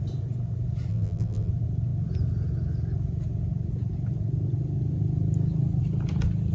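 Low steady rumble that grows slowly louder, with a few faint clicks and rustles of a cabbage stem being pressed into a hollowed white radish.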